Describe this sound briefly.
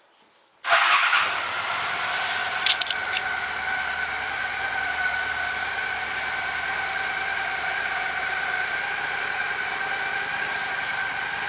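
A few faint clicks.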